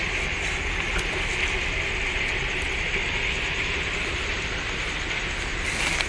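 Steady outdoor background hiss by open water, with a brief louder burst of noise about six seconds in.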